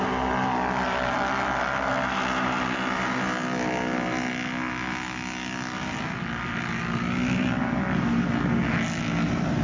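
Super-modified class ATV engines racing at high revs, held steady, easing off a little around the middle and then swelling again.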